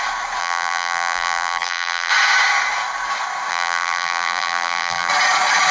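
An OO gauge model locomotive running on the track, its motor whirring and its wheels rattling over the rails. There is a louder burst about one and a half seconds in, and the sound grows louder towards the end as the model approaches.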